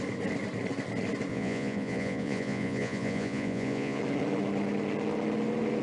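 Car engine running loudly and steadily, its pitch edging up slightly in the second half; the sound cuts off just after the end.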